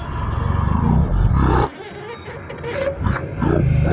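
Deep, growling roar from a horror-film soundtrack. It swells for about a second and a half and cuts off sharply, then a second growl comes near the end.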